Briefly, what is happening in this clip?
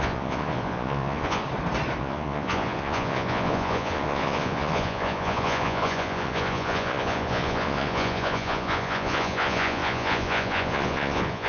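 Steam locomotive working hard pulling a narrow-gauge passenger train: rapid exhaust beats mixed with wheels clicking over the rail joints, heard from a car in the train.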